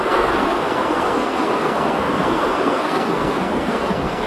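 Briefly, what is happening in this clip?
Rushing whitewater of river rapids around an inflatable canoe, with wind buffeting the microphone.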